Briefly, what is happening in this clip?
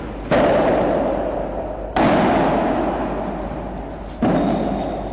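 Padel ball being struck by rackets and bouncing in a rally.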